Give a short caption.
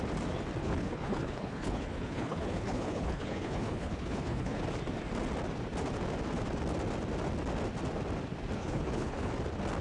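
Wind rushing and buffeting the microphone held out of a moving train's open window, over the steady rumble of the coach running along the track.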